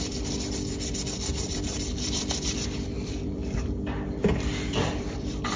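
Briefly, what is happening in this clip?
Gloved hands handling and working on the steel parts of a Tanfoglio Stock 2 pistol: soft rubbing and scraping, with a few sharp clicks of metal parts, over a faint steady hum.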